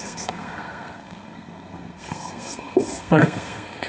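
Marker writing on a whiteboard: faint, high, scratchy strokes in the first half-second and again from about two and a half seconds in, then a single tap at about three seconds.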